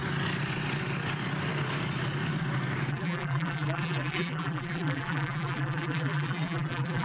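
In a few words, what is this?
tank engine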